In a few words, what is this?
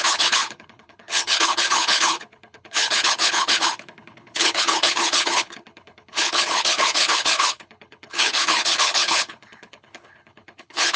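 file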